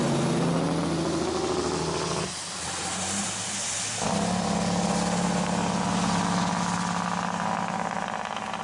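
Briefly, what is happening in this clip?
Straight-piped Freightliner semi tractor's diesel engine pulling hard with a heavy lowboy load, a loud, deep exhaust note.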